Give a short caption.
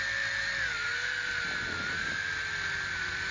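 Motors and propellers of a WLtoys V262 quadcopter in flight, heard from the camera mounted on it.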